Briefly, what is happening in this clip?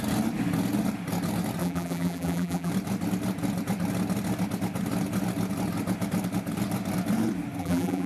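Fox-body Ford Mustang drag car's engine idling steadily.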